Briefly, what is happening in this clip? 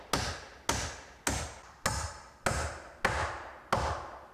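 A hammer driving nails into the pallet-wood timber frame.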